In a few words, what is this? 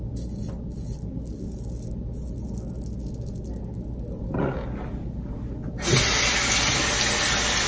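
water tap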